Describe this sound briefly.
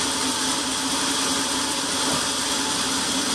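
Sawmill band saw running steadily, a continuous machine drone with a high whine, as its blade saws a squared log into a board.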